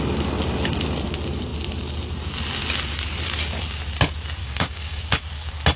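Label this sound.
hammer on anvil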